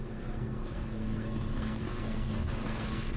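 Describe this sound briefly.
Wind buffeting the microphone as a low, uneven rumble, over a steady mechanical hum.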